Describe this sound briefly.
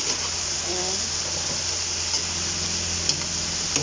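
Pork and vegetables sizzling in a wok over a gas flame: a steady frying hiss, with a few short clicks and scrapes of the spatula as the pieces are turned.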